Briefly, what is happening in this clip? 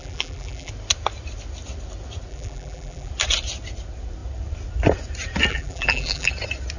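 Crunches and scrapes of dry, stony soil and loose flat stones being worked by hand.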